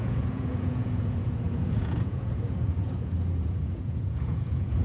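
Engine and road rumble of a moving bus on a dirt road, heard from inside the vehicle: a steady, loud, low drone.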